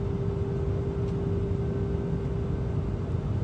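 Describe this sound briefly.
Jet airliner cabin noise from a window seat beside the wing engine: a steady engine drone with one constant hum-like tone over a deep rumble.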